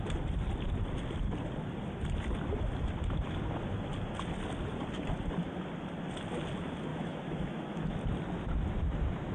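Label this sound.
river water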